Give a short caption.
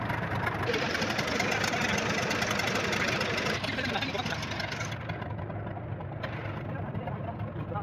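An engine running steadily.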